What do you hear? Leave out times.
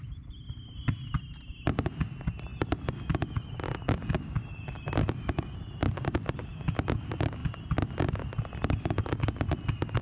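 Star mine fireworks barrage fired from two positions: a dense, rapid string of launches and bursts over a steady low rumble.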